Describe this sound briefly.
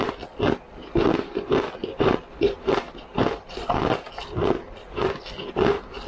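Hard frozen ice discs being bitten and chewed.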